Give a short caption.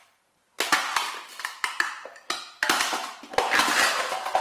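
Boots stamping on plastic model railway houses. First come a few separate cracks and stomps.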